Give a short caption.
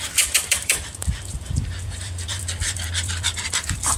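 A dog panting in quick, faint breaths.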